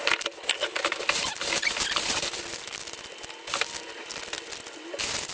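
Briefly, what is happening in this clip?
Small plastic bags of star-shaped beads crinkling and rustling as they are handled and packed into a plastic drawer, with light clicks of the beads and bags against the plastic.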